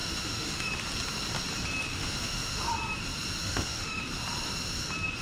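Rainforest insect chorus: a steady, high-pitched drone in several layered tones, with a short high note repeating about once a second.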